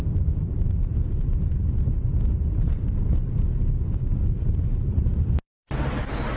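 Jet airliner heard from inside the cabin, a loud, steady low rumble of engines and rolling as it speeds along the runway on its takeoff roll. It cuts off suddenly a little before the end, replaced by outdoor street ambience.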